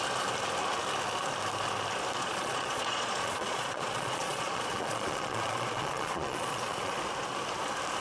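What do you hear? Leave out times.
Spiced buffalo meat simmering in hot water in a stir-fry pan: a steady bubbling sizzle that slowly fades.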